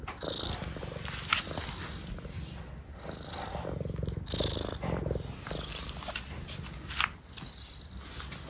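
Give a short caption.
Domestic cat purring, a faint steady low rumble, with a few scattered light clicks and taps.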